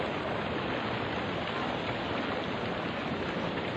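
Muddy floodwater torrent rushing past carrying debris: a loud, steady rushing noise with no breaks.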